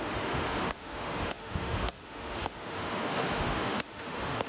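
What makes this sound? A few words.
microphone noise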